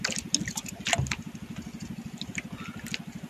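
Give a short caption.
A small engine running steadily on the boat, a low even hum with a fast pulse, with scattered sharp clicks and knocks over it.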